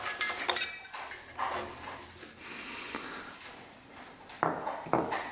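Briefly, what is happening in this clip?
Small metal clicks and scrapes of the 1977 Suzuki RM125's carburettor being handled with gloved hands as its top cap is unscrewed and the throttle slide with its needle is drawn out.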